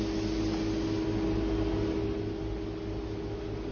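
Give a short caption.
Compressed-air spray gun hissing as it sprays paint, over the steady hum of an air compressor running.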